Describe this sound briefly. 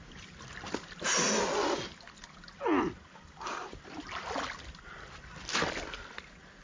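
Creek water splashing and sloshing as a waterlogged log and dam debris are heaved about by hand.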